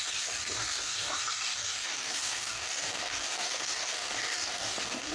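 Potatoes frying in hot olive oil in a pan: a loud, steady sizzle with crackling throughout.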